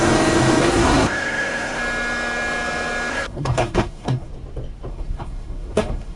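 Hot-air heat gun blowing steadily, a hiss with a low hum, melting chunks of polystyrene foam; its sound shifts about a second in. It stops a little over halfway through, leaving a few knocks and scrapes of a glass bottle pressing the softened foam lumps on a metal sheet, and the heat gun blows again near the end.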